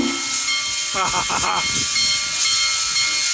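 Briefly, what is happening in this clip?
Union Pacific 4014 Big Boy steam locomotive blowing its whistle.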